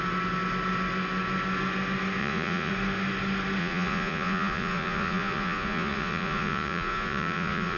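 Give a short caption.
Snowmobile engine running steadily at trail cruising speed, heard from on the sled.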